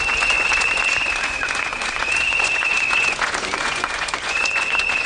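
A crowd applauding steadily, dense clapping, over repeated long, high whistle blasts held a second or two each with short breaks.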